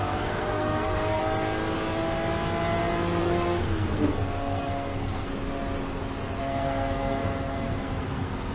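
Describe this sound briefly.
BMW M3 E36 race car's straight-six engine heard from inside the cabin, accelerating hard with its pitch climbing.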